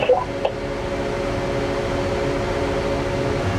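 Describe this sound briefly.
Tractor engine running steadily, heard from inside its cab: an even hum with a few held tones over a low rumble.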